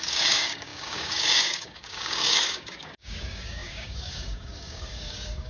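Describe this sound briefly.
Manual chain hoist (chain block) being hauled hand over hand under load, hauling a heavy wooden boat.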